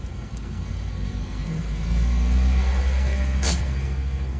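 Isuzu Panther Touring's turbo-diesel engine running as the car creeps along, heard from inside the cabin as a low rumble that swells about two seconds in and then eases off. A single sharp click comes about three and a half seconds in.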